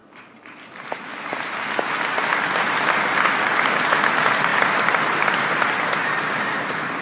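Audience applauding. It swells up after a moment of near silence, holds, and dies away near the end.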